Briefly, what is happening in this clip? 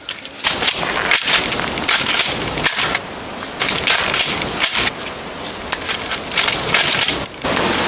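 Gunfire.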